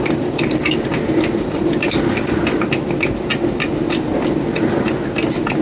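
Cat licking lick-treat paste from a squeeze tube: faint, irregular wet tongue clicks, several a second, over a faint steady hum.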